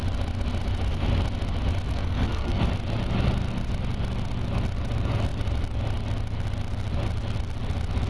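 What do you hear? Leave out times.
Road and engine noise of a moving car.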